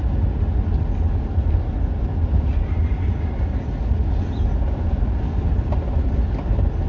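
Steady low rumble of a vehicle driving slowly along a street, its engine and tyre noise heard from the vehicle itself.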